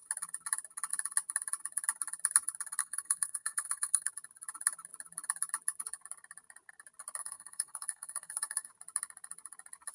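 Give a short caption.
Computer keyboard typing in a fast, continuous clatter.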